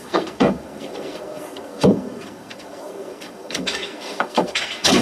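A loose plywood panel knocking against a wooden shelf and plywood wall as it is set into place: a few sharp wooden knocks with fainter taps between, the loudest about two seconds in.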